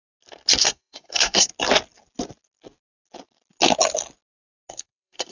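Foil wrapper of a Panini Prizm baseball card pack crinkling and tearing open in several short bursts, then the cards being slid out of the torn wrapper.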